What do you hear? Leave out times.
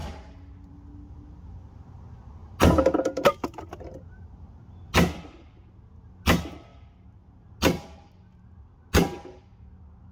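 AEA HP SS Plus .25 calibre PCP semi-automatic air pistol firing at tin cans: a single sharp crack.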